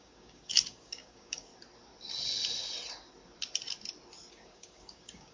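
Light plastic clicks and taps from Transformers Power Core Combiners toy parts being handled and fitted together: one click about half a second in and a quick cluster just past the middle, with a soft hiss lasting about a second between them.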